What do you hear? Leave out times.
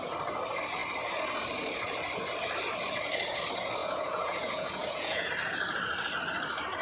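Combine harvester running as it cuts and threshes standing rice: a steady engine and rattling machinery, with a higher whine that drifts up and down in pitch.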